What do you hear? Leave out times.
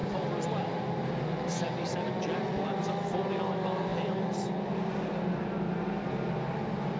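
Engines of a field of banger racing cars running and revving together, pitches rising and falling as they race, with frequent short sharp knocks and bangs from car-to-car contact.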